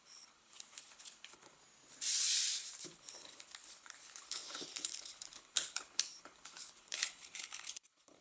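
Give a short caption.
A sheet of origami paper being folded and creased by hand: faint, scattered rustles, crinkles and light taps.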